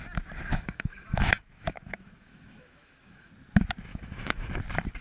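River rapids rushing past an inflatable raft, broken by irregular sharp splashes and knocks from paddle strokes, with a quieter spell in the middle.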